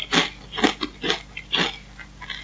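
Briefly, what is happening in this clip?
A person biting into a kettle-cooked potato chip and chewing it.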